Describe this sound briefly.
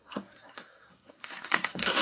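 Scissors cutting and tearing the packing tape on a cardboard box.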